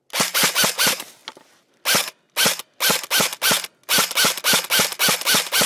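M4-style airsoft electric rifle firing shots in quick succession, about twenty in several short strings with brief pauses between, starting about half a second in and stopping shortly before the end.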